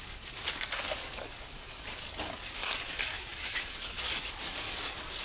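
Thin plastic drop sheeting rustling and crinkling as it is pulled down off the wall by hand, with a sharper crackle about two and a half seconds in.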